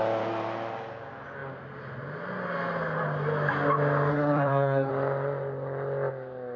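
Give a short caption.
Suzuki Swift Sport Hybrid rally cars' 1.4-litre turbocharged four-cylinder engines running hard on a tarmac stage. The engine note holds at high revs, rises and falls with the throttle, and drops sharply at gear changes through the hairpin.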